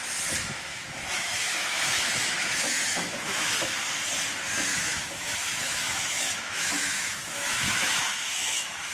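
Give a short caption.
Andrew Barclay 0-4-0 saddle tank steam locomotive moving off slowly with its cylinder drain cocks open: loud, steady steam hissing with slow, uneven exhaust beats.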